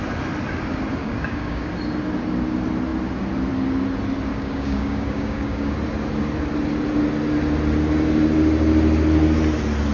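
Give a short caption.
Road traffic: a steady low rumble of vehicles.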